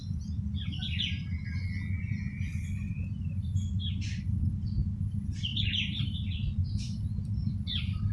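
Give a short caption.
Eurasian tree sparrows chirping: many short, scattered chirps.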